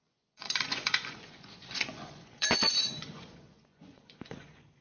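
Metal clicks and clinks of a tool working the spark plug loose from a Honda grass cutter's engine, with one louder ringing clink about three seconds in and a few fainter clicks after it.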